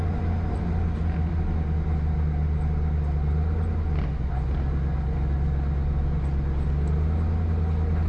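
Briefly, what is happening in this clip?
1996 Land Rover Discovery 1's V8 engine, breathing through a Magnaflow exhaust, pulling steadily at low revs.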